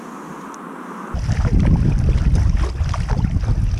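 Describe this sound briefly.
Wind buffeting the action camera's microphone while paddling a kayak, with water splashing from the paddle blade.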